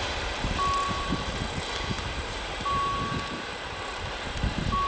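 Railroad level-crossing warning signal beeping: one steady high beep about every two seconds, three times. The crossing is still in its warning cycle after the train has cleared. Under it is a loud, uneven low rumble.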